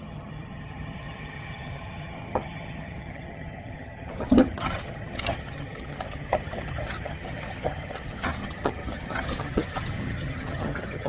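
Water from a hose filling a metal drum: a steady rush that builds about a second in, with scattered splashes and knocks over it.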